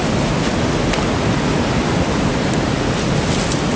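Steady rush of water over a weir, and about three and a half seconds in, a louder splash as a fishing magnet on its rope breaks through the water.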